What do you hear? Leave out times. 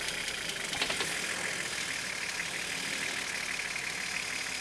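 Nissan Patrol's engine running at crawling revs as the 4x4 climbs over a loose gravel mound.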